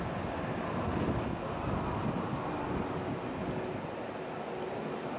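Wind buffeting the microphone over choppy water, with water lapping and a faint steady hum.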